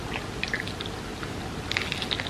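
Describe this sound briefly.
Close-up chewing and biting of hotteok, Korean sweet pancakes that are crispy outside with a gooey filling: many small, sharp crunches scattered throughout, over a steady background hiss.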